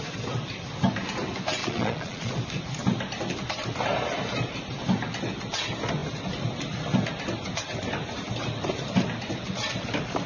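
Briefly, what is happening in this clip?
Automatic heat transfer machine for square marker pen tubes running.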